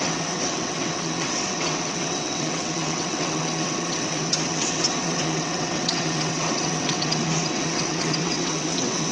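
Twin-screw snack food extruder line running: a steady machine hum, with a few light clicks near the middle.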